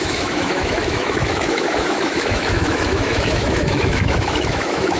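Shallow river water flowing and trickling between boulders, a steady rushing hiss, with a few low knocks about four seconds in.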